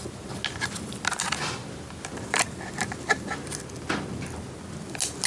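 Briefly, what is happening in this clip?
Small clicks, taps and light scrapes of a smartphone's metal mid-frame and its small parts being handled and fitted by gloved fingers. They come irregularly.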